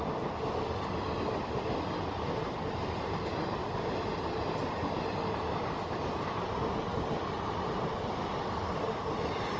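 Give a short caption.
Passenger express train of ICF coaches passing close by at speed, wheels clacking over rail joints in a steady loud rumble.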